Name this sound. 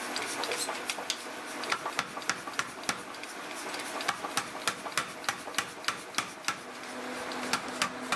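power hammer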